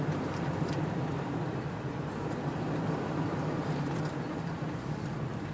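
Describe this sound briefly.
Heavy truck's diesel engine running as the truck drives, heard from inside the cab.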